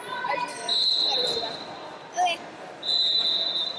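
Wrestling shoes squeaking on the mat as the wrestlers move and hand-fight: two long, high, steady squeaks, about a second in and again near the end, with a short chirp between them. Voices call out in the background, echoing in a large gym.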